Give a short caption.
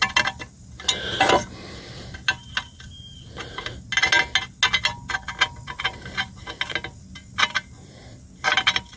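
Irregular clicks and light metallic clinks, a few of them ringing briefly. They come from a steel lawn-tractor steering bracket being handled while a rubber bushing is pushed into its hole by hand.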